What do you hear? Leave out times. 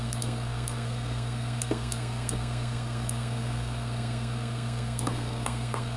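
Scattered computer mouse clicks, short and irregular, over a steady low electrical hum.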